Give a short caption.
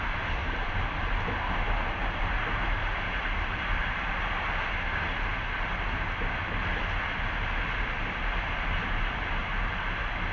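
Passenger train running at speed, heard from inside the carriage: a steady mix of low running noise and wheel-on-rail hiss with no distinct rail-joint clicks.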